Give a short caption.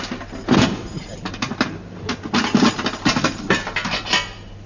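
A small metal cash box being handled and opened: a series of separate clicks, clinks and knocks of its lid, latch and key.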